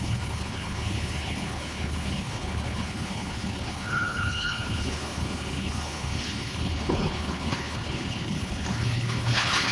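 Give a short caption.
Automatic double-head circumferential welding machine for LPG cylinders working: a steady machine hum.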